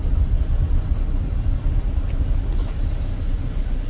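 Kia Soul driving, its engine and road noise heard from inside the cabin as a steady low rumble.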